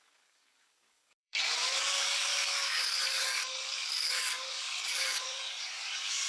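Angle grinder running with a steady motor whine, its abrasive disc grinding the rusty steel tang of a sword clamped in a vise. It cuts in abruptly about one and a half seconds in, after near silence, and its level dips a few times as the disc meets and leaves the metal.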